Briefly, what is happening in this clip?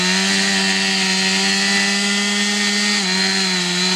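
Two-stroke chainsaw revving to full throttle and cutting wood, its pitch sagging briefly under load several times.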